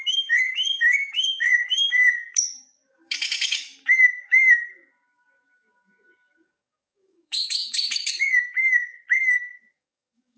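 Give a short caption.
Caged cucak ijo (green leafbird) singing loudly in repeated phrases of quick whistled and chirping notes, several sliding down in pitch, some phrases opening with a harsh rasping note.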